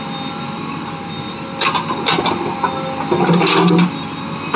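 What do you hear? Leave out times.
JCB 3DX backhoe loader's diesel engine running steadily as the backhoe digs.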